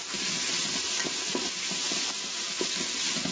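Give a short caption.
Diced onion sizzling in the stainless steel inner pot of an Instant Pot on sauté, with a steady frying hiss. A wooden spoon stirs it, scraping against the pot now and then.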